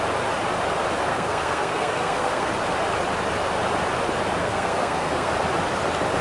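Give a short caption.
Flash floodwater rushing and churning across a road, a steady loud rush of turbulent water.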